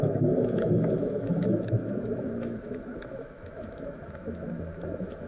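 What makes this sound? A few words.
scuba bubbles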